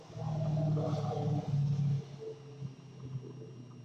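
A low hum of a few held notes that step in pitch, loudest in the first two seconds and then fading away.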